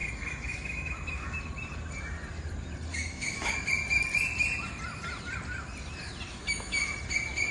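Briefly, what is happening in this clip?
Birds calling.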